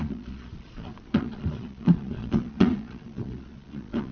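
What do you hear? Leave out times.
Irregular knocks, clicks and rustling as a wooden door-jamb shim carrying a plastic wire chafe ring is worked through a hole in drywall into a metal wall stud.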